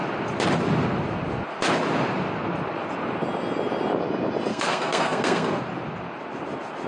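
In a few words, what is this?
machine gun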